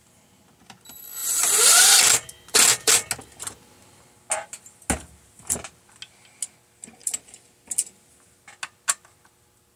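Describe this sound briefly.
A cordless drill runs briefly with a rising whine as it spins up.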